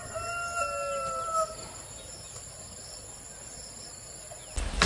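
A rooster crowing faintly: one long held call that drops a little in pitch and fades out about one and a half seconds in. After that there is near silence with a thin, steady high whine.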